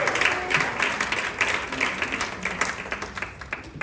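Audience applauding, with a voice or two calling out at the start; the clapping fades away toward the end.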